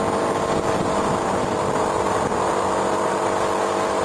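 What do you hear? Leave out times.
Motorcycle engine running under way uphill, with rushing wind noise over the mirror-mounted camera.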